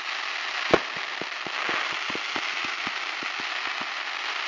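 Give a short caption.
Aerial fireworks going off: a rapid run of sharp bangs from bursting shells.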